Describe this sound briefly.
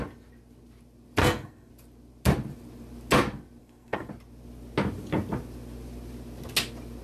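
Knife chopping fried chicken leg quarters into pieces: about a dozen sharp, irregular chops.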